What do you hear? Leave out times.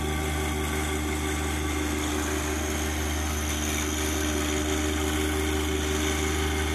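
Compact John Deere loader tractor's engine running steadily while it pushes a floating dock into the pond, its note shifting a couple of times.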